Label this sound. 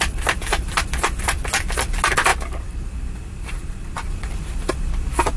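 playing cards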